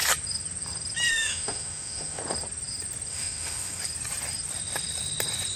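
Magnesium float scraping over wet concrete, once clearly at the start and then faintly, over steady high insect trilling, with a short chirp about a second in.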